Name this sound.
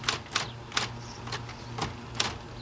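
clacks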